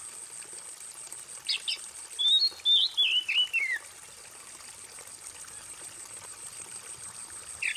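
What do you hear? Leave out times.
Oriental magpie-robin (kacer) singing bouts of quick, varied whistled phrases.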